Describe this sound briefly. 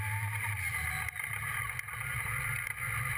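Redline Revolt off-road buggy's engine heard from on board while driving a dirt track, the revs rising and falling as the driver accelerates and eases off.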